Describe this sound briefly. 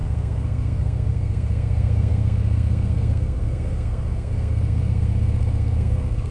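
Large touring motorcycle's engine running under way, heard from the rider's seat.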